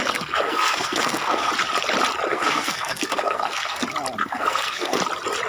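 Shallow seawater splashing and sloshing in irregular swishes.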